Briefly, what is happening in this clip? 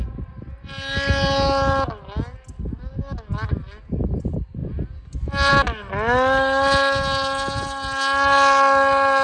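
Snowmobile engine revving hard while the sled ploughs through deep powder. It holds a high, steady pitch for long stretches, and the pitch dips briefly several times and climbs back up as the throttle eases and opens again.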